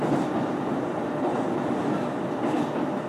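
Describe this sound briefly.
Kintetsu 8800 series electric train with field phase control running between stations: a steady motor and gear whine over rumbling wheel noise, with sharp rail-joint knocks.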